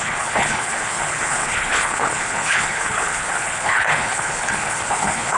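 Pots, lids and utensils handled at a kitchen stove: several scattered sharp knocks and clinks, the loudest about four seconds in, over a steady hiss.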